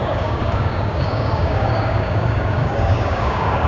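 Basketball game noise on an indoor court: a ball bouncing on the floor amid a steady mix of players' and spectators' voices.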